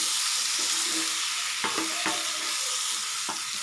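Fish, potatoes and pumpkin sizzling in oil in a speckled stone-coated non-stick wok while a wooden spatula stirs them, with a steady hiss. A few sharp knocks and scrapes of the spatula against the pan come around two seconds in and again near the end.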